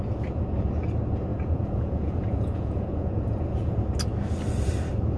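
Steady low rumble of a car idling, heard inside its closed cabin. A few faint clicks sit on top of it, and about three and a half seconds in comes a sharper click followed by a brief hiss.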